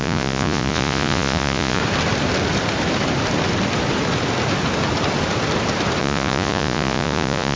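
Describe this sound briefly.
Steady mix of heavy rain, wind and ocean surf: a dense, even roar, deepest in the low end, with no breaks or single claps.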